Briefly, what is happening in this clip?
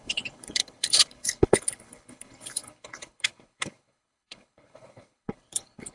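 Gas welding torch at work on a stainless steel exhaust header pipe: the hiss and crackle of the flame, with irregular metallic clinks and taps from the filler rod and pipe in the vise, broken by a couple of brief silent gaps.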